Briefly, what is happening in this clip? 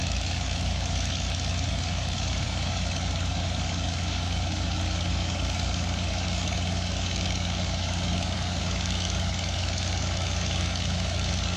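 Diesel engines of antique crawler bulldozers running steadily, as an Allis-Chalmers crawler dozer pushes a blade-load of dirt.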